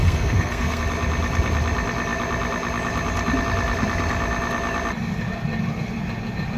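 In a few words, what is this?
engine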